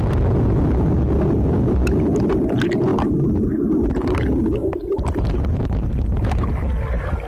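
Swimming-pool water heard from a microphone underwater: a loud, muffled low rumble of churning water and bubbles, scattered with small bubble clicks as a swimmer breathes out underwater. The rumble eases briefly about four and a half seconds in.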